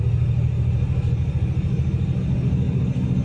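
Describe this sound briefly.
Cummins L9 diesel engine and Voith automatic gearbox of an Alexander Dennis Enviro500 MMC double-decker bus, heard from the rear seats near the engine, running steadily under way on the expressway with a deep, continuous rumble.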